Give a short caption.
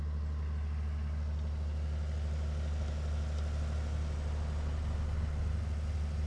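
A steady, deep engine drone, like a motor running at idle, going on without a break and without changes in pitch.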